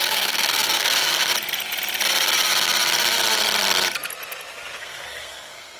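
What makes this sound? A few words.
drill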